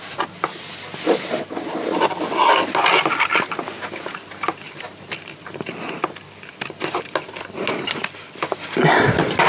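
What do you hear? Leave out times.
Plastic housing and small parts of a failed 7W GU10 compact fluorescent lamp being handled and prised apart by hand, giving scattered clicks, scrapes and knocks.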